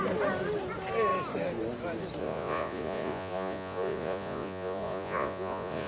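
A dog barking a few short times over people's voices talking in the background.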